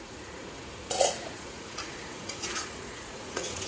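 Cauliflower masala sizzling in a steel kadai as a metal spatula stirs it, with several sharp scrapes and clinks of the spatula against the pan; the loudest comes about a second in. The water has cooked off and the masala is frying dry.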